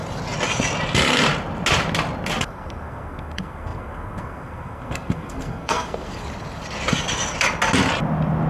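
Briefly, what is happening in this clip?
Stunt kick scooter on a concrete sidewalk: sharp clacks and knocks of the deck and wheels hitting the ground, with a short scrape.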